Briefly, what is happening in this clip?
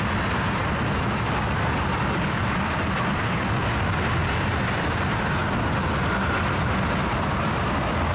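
Wind buffeting the microphone, a loud steady rush heaviest in the low end, over the noise of a freight train.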